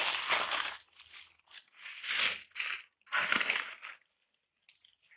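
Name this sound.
dry leaves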